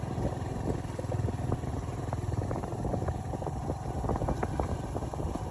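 Motorcycle engine running steadily while riding over a dirt road, with scattered knocks and rattles from the bumps.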